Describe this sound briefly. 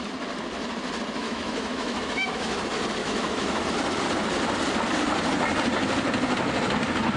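A model train running past on layout track.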